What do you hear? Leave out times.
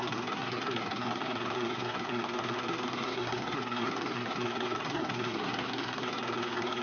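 Film projector running: a steady mechanical hum and whir that does not change.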